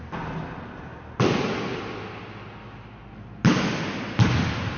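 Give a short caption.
A basketball striking the backboard and rim and bouncing on a hardwood gym floor: about six sharp thuds, each ringing out in a long echo.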